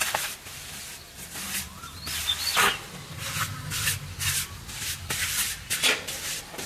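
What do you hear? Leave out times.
Mason's trowel scraping and pressing wet cement plaster at the base of a wall, in irregular short scrapes and light taps.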